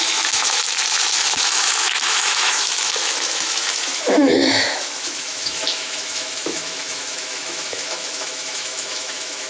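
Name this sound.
frying food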